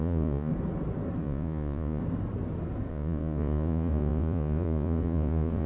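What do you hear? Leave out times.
Road noise inside a moving Toyota Vitz's cabin: a steady low rumble of tyres on the road with the engine running.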